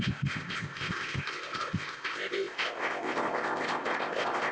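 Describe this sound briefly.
Audience applauding, a dense patter of clapping.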